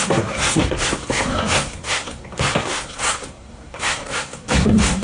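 Hand trigger spray bottle pumped again and again, a quick hiss of spray about three to four times a second, with a short pause about three and a half seconds in. The cleaner is being sprayed onto a metal engine part.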